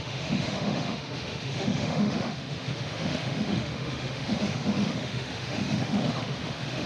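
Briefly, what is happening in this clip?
Two coupled Z20500 double-deck electric multiple units passing close beneath at speed.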